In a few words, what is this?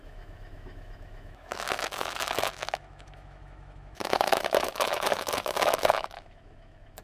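car tyre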